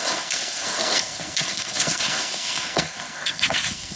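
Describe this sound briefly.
Cross-country skis swishing over a groomed snow trail, with the repeated light clicks of ski poles planting.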